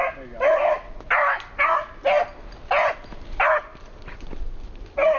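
Beagles baying in short, howling barks, about eight in quick succession with a short pause near the end: hounds giving voice while running a cottontail rabbit's trail.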